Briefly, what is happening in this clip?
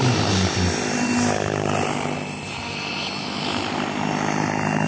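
Radio-controlled model helicopter flying, its rotor and drivetrain running steadily.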